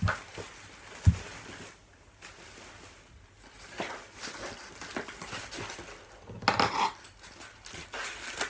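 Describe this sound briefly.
Paper wrapping rustling and crinkling as a small wrapped gift is handled and unwrapped.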